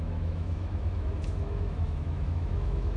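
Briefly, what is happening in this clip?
Interior of a Scania K230UB city bus under way: the five-cylinder diesel engine and the running gear make a loud, steady low drone.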